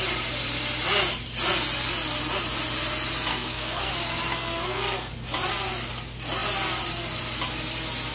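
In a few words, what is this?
quadcopter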